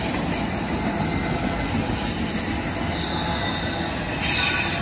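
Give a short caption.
Freight train of autorack cars rolling past at close range: a steady rumble of steel wheels on rail, with high-pitched wheel squeal coming and going. A few sharp clanks.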